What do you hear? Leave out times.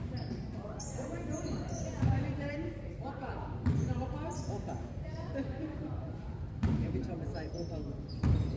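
A basketball bouncing on a gym's wooden floor, with scattered thuds and the voices of players and spectators echoing in the hall.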